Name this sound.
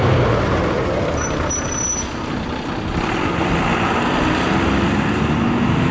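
siren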